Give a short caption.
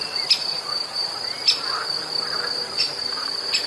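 A cricket singing a steady, high, unbroken trill, starting after a moment of silence. Small birds chirp and twitter faintly in the background.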